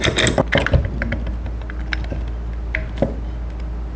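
Metal clicks and clatter of a RIDGID flaring tool being loosened and taken off a flared copper tube: the clamp bar and tool parts knock together. A quick run of clicks in the first second, then a few single clicks.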